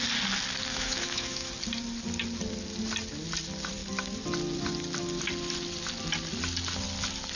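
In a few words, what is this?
frying food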